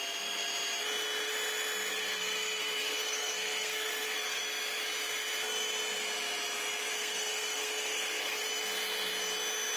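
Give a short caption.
Electric meat grinder running as food is pressed down its feed tube with a plunger.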